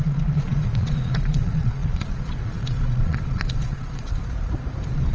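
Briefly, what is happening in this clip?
Steady low rumble of a bicycle rolling over concrete and brick paving, heard through a camera mounted on the bike, with scattered light clicks and rattles throughout.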